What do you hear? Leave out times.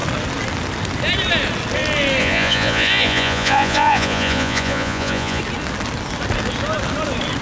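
Touch rugby players' shouted calls across the pitch.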